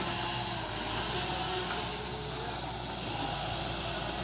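Volvo EW145B wheeled excavator's diesel engine running steadily under hydraulic load as the boom swings back from the trolley, with a single short knock just after the start.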